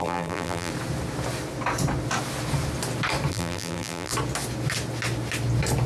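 Plastic guard comb being handled and fitted onto an electric dog clipper that is switched off: a run of irregular sharp plastic clicks and snaps. A low steady hum comes up near the end.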